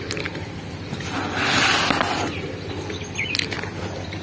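A paper notebook page being turned by hand: a short rustle about two seconds in with two sharp snaps of the page, then a few faint ticks.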